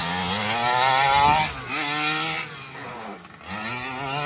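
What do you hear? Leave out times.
Primal RC Game Over monster truck's petrol two-stroke engine revving up and down as the truck is driven, its pitch rising and falling over and over.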